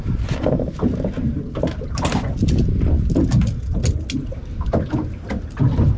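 Wind and water noise on a small open fishing boat: a steady low rumble with scattered knocks and clicks, the loudest about two seconds in.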